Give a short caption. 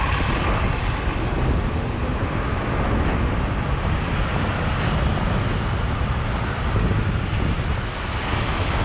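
Wind buffeting the microphone of a camera on a moving bicycle, over steady city traffic noise from cars and a bus alongside.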